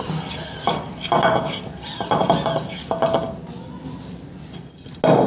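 Painted clay feed bowl knocking and scraping on a hard floor in a series of separate clatters, some with a short ring. A louder, longer scrape comes near the end.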